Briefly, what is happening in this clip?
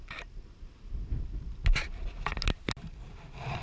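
A few sharp clicks and knocks.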